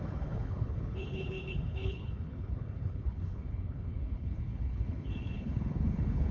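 Vehicle horns tooting in short blasts, two close together about a second in and one more after about five seconds, over a steady low rumble.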